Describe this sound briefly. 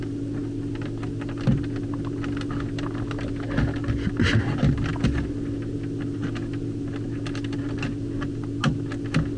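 Scattered small clicks and taps of hands working thermostat wires into the screw terminals of a zone control board, over a steady low hum.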